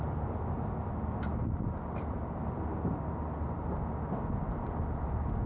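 Steady low outdoor rumble with a few light clicks about one and a half seconds in, as the hitch bike rack's blue handle is tightened and the rack settles back in place.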